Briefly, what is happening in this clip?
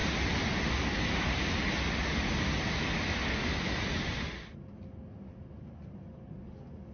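Shinkansen train noise.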